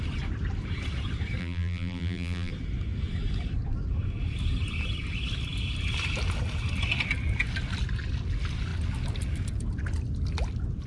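Spinning reel being cranked to bring in a hooked fish, over a steady low wind rumble on the microphone. Near the end come a few sharp splashes as the fish thrashes at the surface close in.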